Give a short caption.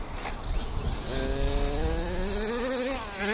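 Radio-controlled trucks driving on grass, their motors whining up and down in pitch as they speed up and slow.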